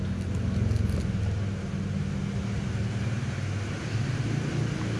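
Steady low mechanical hum from running machinery.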